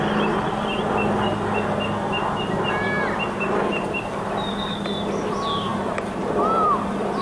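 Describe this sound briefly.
Micro RC helicopter's electric motor and three-blade rotor whirring on the landing pad and slowly dying away.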